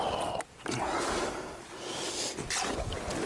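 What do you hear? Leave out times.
Water being sloshed and poured over a large mirror carp held out of the water, in several wet, splashy bursts with short gaps between them, and a few sharp slaps or knocks from handling the fish.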